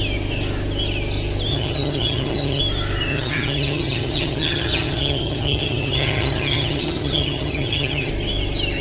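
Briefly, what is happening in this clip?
Small birds chirping continuously in rapid short notes, with a crow cawing now and then, over a steady low hum.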